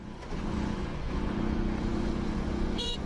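Small step-through motorcycle's engine running steadily as it rides along, fading in after a moment of silence. A short high beep about two and a half seconds in.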